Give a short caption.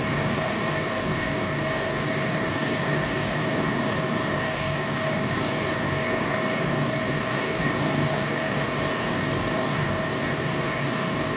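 A machine running steadily: a constant mechanical noise with several unchanging high whining tones over it.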